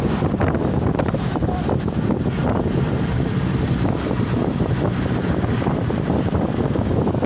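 Steady road noise and wind rush from a moving car, with wind buffeting the microphone.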